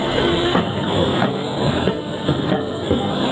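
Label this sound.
forging machinery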